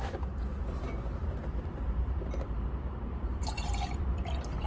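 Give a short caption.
Milk pouring from a carton into a milk-frothing jug, faint, with a few light clicks and knocks from handling the carton and jug.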